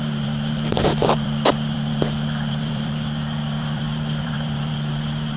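Crickets chirping steadily over a steady low hum, with a few sharp clicks or knocks between one and two seconds in.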